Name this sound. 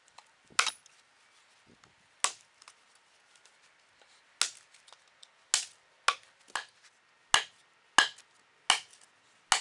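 tomahawk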